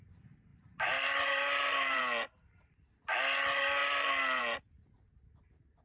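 Deer bleat call, heard twice; the two calls match, each about a second and a half long with a slightly falling pitch.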